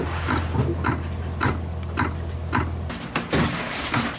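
Electric fuel pump of a diesel fuel-polishing and filter system running with a low steady hum while filling the filter bowl, cutting off about three seconds in. Light clicks come about twice a second, with a sharper knock just after the pump stops.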